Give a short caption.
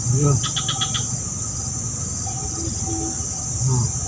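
A steady, high-pitched chorus of insects, with short bursts of rapid chirping now and then.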